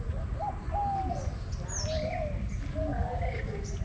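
Birds calling: a string of short, wavering calls, with a brief high whistle about two seconds in, over a low steady rumble.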